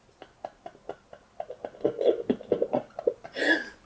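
A man's stifled laughter behind a hand over his mouth: a quick run of short breathy pulses that grows louder about halfway through and ends in a fuller burst of laughing. A sharp click comes just before the end.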